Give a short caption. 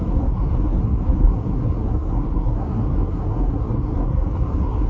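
Steady road and engine rumble inside a car's cabin while it cruises at about 65 mph on a highway.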